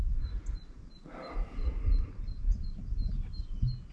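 Outdoor wind rumbling on the microphone, with a steady train of short high-pitched chirps repeating evenly about three times a second.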